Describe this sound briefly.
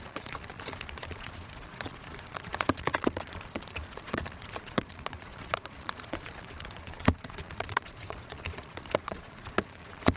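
Rain falling, with many sharp separate drop hits at irregular intervals over a steady hiss.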